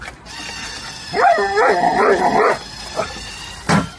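A dog gives four short yips or barks in quick succession, then there is a single sharp knock near the end.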